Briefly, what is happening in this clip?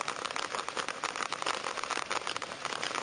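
Dense, steady crackling and rattling of tyres rolling over a rough forest road, with the shaking camera picking up many small clicks.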